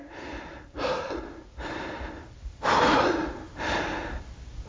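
A man breathing hard, heavy in-and-out breaths about one a second, the loudest about three seconds in: he is winded, recovering after a heavy set of back squats.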